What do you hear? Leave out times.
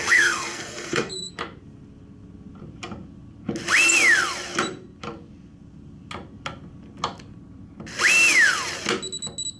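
Brushless electric screwdriver driving four machine screws in turn.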